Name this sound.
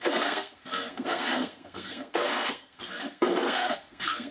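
hand plane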